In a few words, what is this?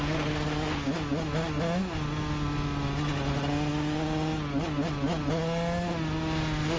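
dirt bike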